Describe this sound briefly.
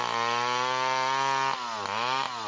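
STIHL gasoline chainsaw cutting lengthwise along a coconut palm trunk, its engine pitch wavering up and down under load.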